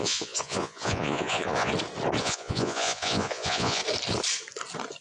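Close-up chewing of a mouthful of powdery ice coated in matcha powder: dense, continuous crunching for about four and a half seconds, then slower separate crunches.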